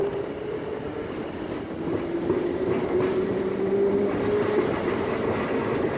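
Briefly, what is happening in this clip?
CBTU Série 900 electric multiple-unit train running on the track, heard from inside the car.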